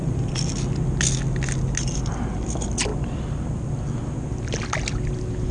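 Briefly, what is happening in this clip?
Scattered small clicks, scrapes and knocks of a small speckled trout being handled, unhooked and let go over the side of a plastic kayak.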